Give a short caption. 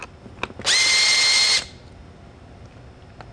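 A power screwdriver backing out six Phillips head screws.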